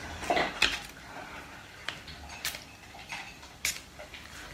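A few light, sharp clicks and small handling noises from a small perfume sample vial and its cap being worked in the hands.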